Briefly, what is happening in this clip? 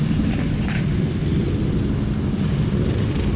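Motorcycle engines running in a riding convoy, a steady low rumble with wind buffeting the microphone.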